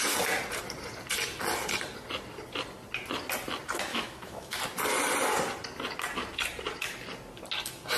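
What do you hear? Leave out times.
A person eating noodles.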